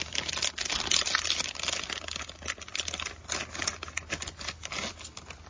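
Clear plastic packaging bag crinkling irregularly as the dual-battery balancer and its cables are pulled out of it, busiest about a second in.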